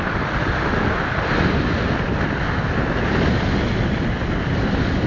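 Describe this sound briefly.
In-flight audio from an EPP foam FPV model plane.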